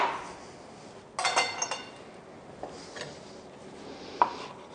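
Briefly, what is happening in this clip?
Metal kitchen utensils knocking and clinking against a countertop and cutting board: a few separate knocks.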